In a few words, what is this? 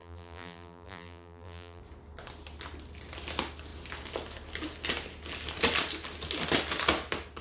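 rug handling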